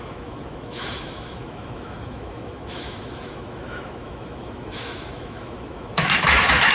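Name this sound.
breathing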